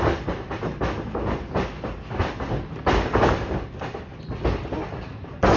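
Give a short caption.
A run of thumps and smacks as wrestlers' feet and bodies hit the ring canvas.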